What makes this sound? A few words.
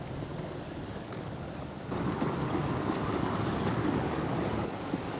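ambient noise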